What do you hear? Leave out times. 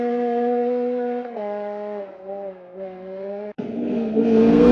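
Honda Civic rally car's engine at high revs on a gravel stage, its pitch climbing and dropping again and again with gear changes and lifts off the throttle.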